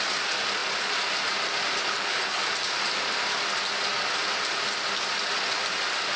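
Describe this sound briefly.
Steady rain falling on wet paving, an even dense hiss, with a faint engine hum beneath it.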